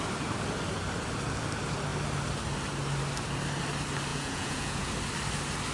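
Steady rush-hour road traffic, with engines humming low, mixed with the even splash of a park fountain's water jets.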